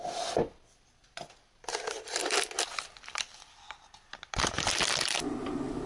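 A tea tin opened with a sharp click about half a second in, then paper or foil packaging crinkled and torn in several bursts, loudest near the end.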